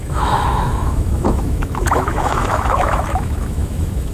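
Paddle strokes and water splashing and trickling beside a small canoe, over a steady low rumble.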